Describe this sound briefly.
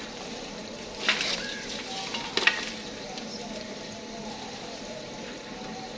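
Dry twigs and sticks being handled and snapped at a wood-fired stove.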